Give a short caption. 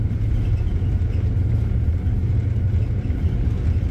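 Airliner cabin noise during the takeoff roll: a steady, loud low rumble from the engines at takeoff power, with a faint steady whine above it.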